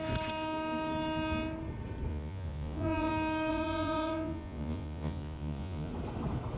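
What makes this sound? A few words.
train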